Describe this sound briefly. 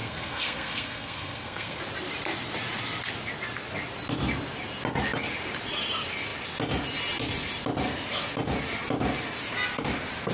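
A butcher's large knife chopping through goat ribs onto a wooden log chopping block.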